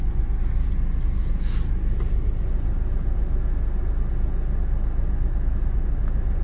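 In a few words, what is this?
hum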